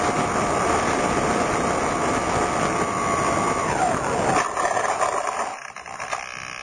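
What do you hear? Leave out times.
Wind rushing over the microphone with the steady whine of the Multiplex TwinStar II's twin brushless electric motors and propellers.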